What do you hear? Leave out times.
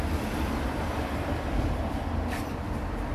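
Steady low rumble of background traffic.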